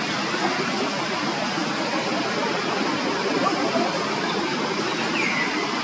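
Steady rushing noise, with one short, faint high chirp that falls in pitch about five and a half seconds in.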